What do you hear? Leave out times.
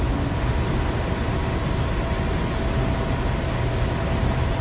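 Steady drone of machine-shop machinery: an even rush of noise with a few constant humming tones.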